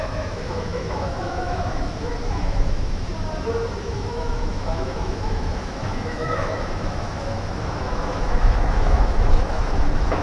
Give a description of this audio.
"Sunny January Sunday with students voices in the time of COVID19": Soundscape, Chapter CLXXXVI of Ascolto il tuo cuore, città, I listen to your heart, city. Sunday, January 30th, 2022. Fixed position on an internal terrace at San Salvario district Turin. Start at 1:45 p.m. end at 2:21 p.m. duration of recording 35:56.